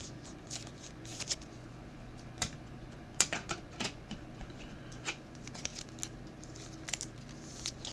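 Football trading cards and a plastic card sleeve being handled, with irregular small clicks and rustles over a low steady hum.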